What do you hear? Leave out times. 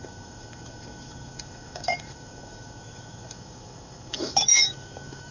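Cups and utensils clinking.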